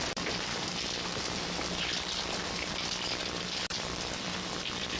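Steady hiss with a low hum under it, the background noise of an old videotape soundtrack. It cuts out for an instant twice, once near the start and once near the end.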